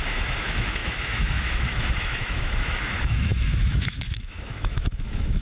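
Wind buffeting the GoPro at downhill-race speed, with ski edges hissing on the hard snow of the course. The hiss drops away about three seconds in, and a few sharp clicks follow.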